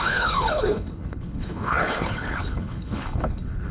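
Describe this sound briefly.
Spinning reel being cranked in several spells, its gear whine rising and falling in pitch as the handle speeds up and slows down.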